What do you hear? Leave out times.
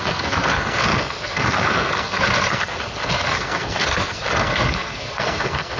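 Passenger train running on the track, heard from aboard: a steady rush of running noise broken by frequent short clicks and rattles from the wheels and coach.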